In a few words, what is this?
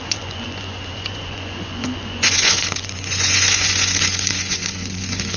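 hot wax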